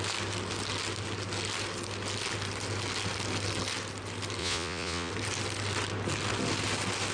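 Plastic courier mailer being pulled open and crumpled by hand: an irregular run of crinkles and crackles of the plastic.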